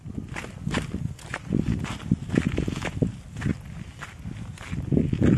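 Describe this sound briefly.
Footsteps on loose volcanic sand and gravel, an irregular run of steps.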